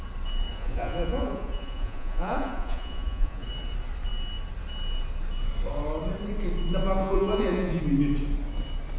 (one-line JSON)
{"title": "Montereau-Fault-Yonne, France - Montereau station", "date": "2016-12-28 17:50:00", "description": "People discussing with their phone in the Montereau station. Bla-bla-blaaa blablabla...", "latitude": "48.38", "longitude": "2.94", "altitude": "49", "timezone": "GMT+1"}